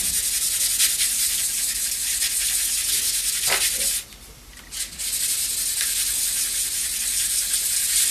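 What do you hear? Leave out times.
Steel knife blade being stroked rapidly back and forth across 1200-grit wet/dry sandpaper wetted with WD-40, a steady scratchy hiss: the final grit in convexing and sharpening the edge.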